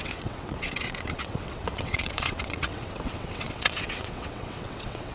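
Vegetable peeler scraping along raw vegetables in a series of short strokes, with a few sharp clicks in between.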